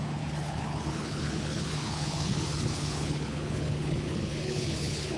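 Antique tractor engine running steadily under load, driving a threshing machine by a long flat belt, with a constant low hum under the machinery noise.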